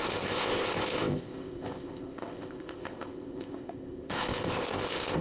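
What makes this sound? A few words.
welding arc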